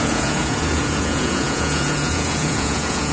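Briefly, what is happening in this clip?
Engine of a portable hydraulic bandsaw sawmill running steadily while the log is positioned on the bunks.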